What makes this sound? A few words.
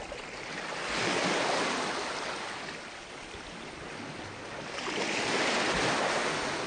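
ocean waves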